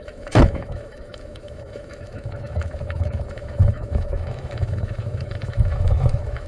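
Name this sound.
camera impact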